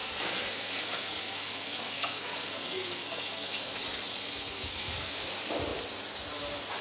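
Sea bass fillet frying in hot olive oil in a pan, with butter just added, giving a steady sizzle.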